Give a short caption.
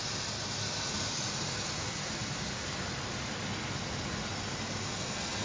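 Heavy rain with the road noise of a moving car, a loud steady hiss and rumble.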